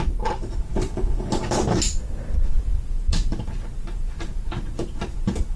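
Light clicks and taps of die-cast toy cars being handled and set into the lanes and starting gate of a plastic Hot Wheels track, the loudest cluster about two seconds in.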